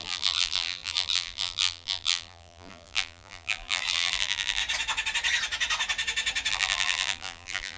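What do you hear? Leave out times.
A flock of babblers chattering and squawking loudly in rapid, harsh, overlapping calls.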